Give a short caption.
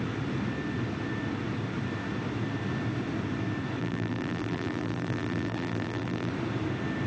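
IBM z890 mainframe's cooling blowers running at full speed during power-up: a loud, steady rush of air with a high whine in it, a sound that is a bit like an airplane.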